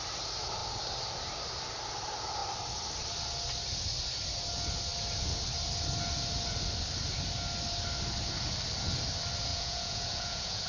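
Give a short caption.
Keisei 3100-series electric train approaching at a distance on a deadhead run.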